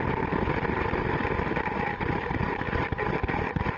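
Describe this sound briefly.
Zipline (flying fox) trolley pulleys rolling along the steel cable at speed: a steady whir, with wind buffeting the microphone.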